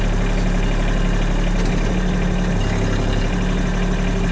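Kubota B2301 compact tractor's three-cylinder diesel engine running steadily at an even, low-pitched drone.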